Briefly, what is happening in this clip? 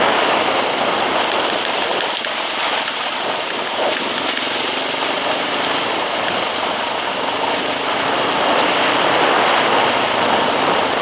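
Dirt bike riding down a wet, rocky track: steady engine and wind noise, with tyres crunching over stones and scattered sharp clicks.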